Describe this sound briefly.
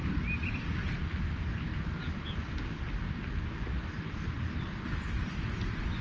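Scattered short bird chirps over a steady low rumble.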